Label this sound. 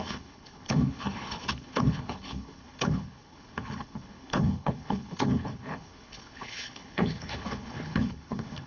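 staple gun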